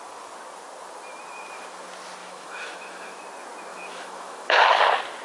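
A single gunshot during a moose drive, sharp at the start and dying away with a short echo about four seconds in. Before it there is quiet outdoor background with a few faint, short high chirps.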